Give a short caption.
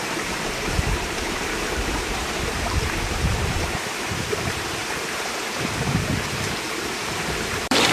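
Steady rushing of a forest stream's running water.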